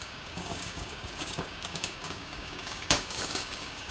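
Plastic shrink wrap crinkling as it is pulled off a cardboard trading-card box, with a sharp snap about three seconds in and a duller knock near the end.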